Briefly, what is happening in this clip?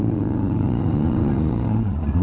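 ATV engine running while riding a rough trail, its pitch rising and falling as the throttle changes.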